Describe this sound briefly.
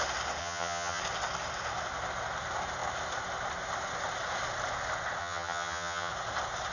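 Sugarcane harvester running steadily as it cuts through standing cane, a continuous mechanical din with a low engine rumble underneath.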